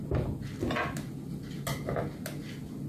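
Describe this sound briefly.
A few light clicks and knocks, spaced out, from kitchen utensils and hands working at an electric waffle iron.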